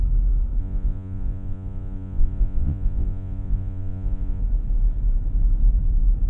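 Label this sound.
car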